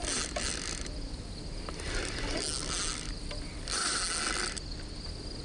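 Fishing reel being cranked in three short spells while a hooked carp is played in, the last spell the loudest. Behind it, a steady chorus of insects.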